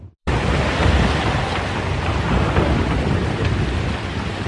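Heavy rain falling steadily, with a low rumble of thunder underneath. It starts suddenly about half a second in.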